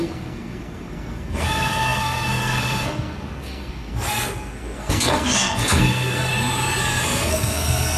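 Spinner PD CNC turning center running: an electric drive whine in several steady pitches starts about one and a half seconds in, a few sharp clunks follow a little past the middle, and near the end a whine rises in pitch and levels off as a drive spins up.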